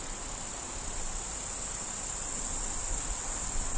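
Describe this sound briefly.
Insects chirring: a steady, unbroken high-pitched drone in a summer field.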